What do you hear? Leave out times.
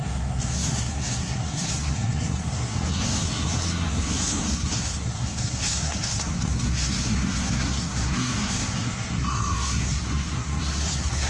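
Dry leaves rustling and crackling under monkeys moving on leaf litter, over a steady low rumble.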